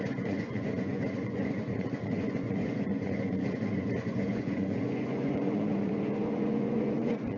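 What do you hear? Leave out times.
A car engine running loud and rough.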